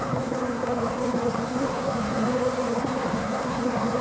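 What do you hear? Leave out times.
A honey bee swarm buzzing steadily around a top bar hive.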